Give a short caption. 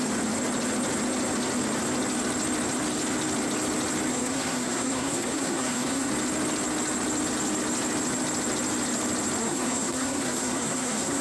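Automatic toilet-paper rewinder running with a steady high whine over a hum.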